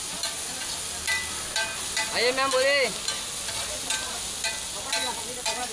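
A metal spatula strikes and scrapes a large flat griddle about twice a second while stir-frying noodles and vegetables over steady sizzling oil, and each strike rings briefly. Just before the middle, a person's voice gives a short, loud call that rises and falls in pitch.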